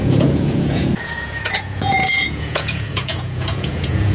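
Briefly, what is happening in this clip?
Metal hand tools clinking and tapping on steel front-suspension parts.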